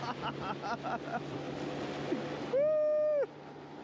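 Excited voices shouting or laughing in quick short bursts, then one long, loud yelled "Die!" near the end, held on a steady pitch for most of a second.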